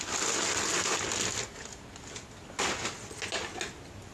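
Packaging rustling and crinkling for about a second and a half as a leather TIG torch shroud is unwrapped and handled, then a few light clicks.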